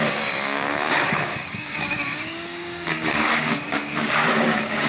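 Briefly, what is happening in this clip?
Gaui X5 electric RC helicopter flying: the whine of its Scorpion motor and the noise of its spinning blades swell and fade, and the pitch sweeps up and down as it manoeuvres.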